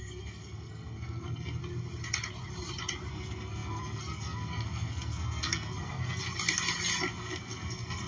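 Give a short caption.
Inside a New Flyer XN40 transit bus under way: the Cummins Westport ISL G natural-gas engine and drivetrain running with a steady low drone.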